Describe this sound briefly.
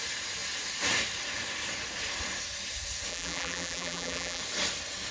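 Gas torch flame hissing steadily as it heats the inner race of a seized pinion bearing so it expands and releases from the pinion under press load.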